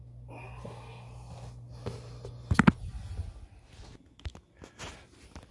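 Steady low electrical hum, which stops a little after a loud clunk about two and a half seconds in. Then scattered knocks and rustles as the camera is handled and picked up.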